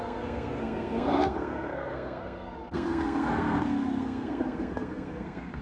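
Car V8 engine revved twice. The pitch climbs to a peak a little under one and a half seconds in and falls back, then after an abrupt break about two and a half seconds in, a second rev winds down.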